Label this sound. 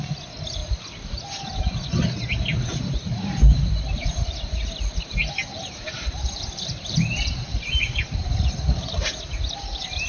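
bird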